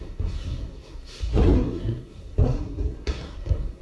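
A body hitting foam training mats during a takedown: two heavy thuds about a second and a half and two and a half seconds in, with smaller knocks and feet scuffing on the mat around them.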